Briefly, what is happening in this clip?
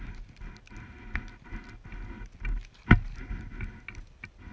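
Skis sliding and scraping over snow, with many small knocks and clicks. The scraping gets louder in stretches.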